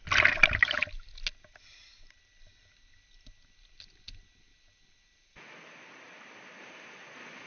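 A loud splash of water lasting about a second near the start, then a few light knocks. After a sudden change, the steady rushing of flowing stream water.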